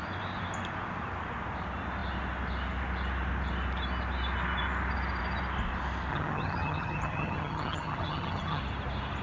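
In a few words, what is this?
road traffic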